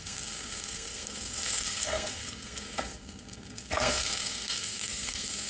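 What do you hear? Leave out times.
Butter sizzling in a hot nonstick frying pan, a steady hiss.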